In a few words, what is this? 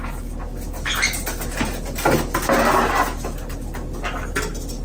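bird claws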